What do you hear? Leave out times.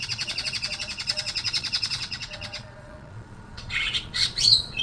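Male cucak ijo (green leafbird) singing: bursts of sharp, quick chirps and short phrases.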